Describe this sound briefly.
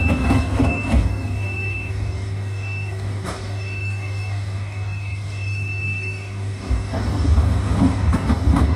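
Miele W4449 front-loading washing machine washing on its Hygiene 60°C programme.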